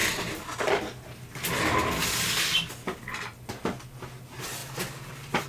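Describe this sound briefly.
A white cardboard trading-card box being handled and set down on a table: scattered light knocks and clicks.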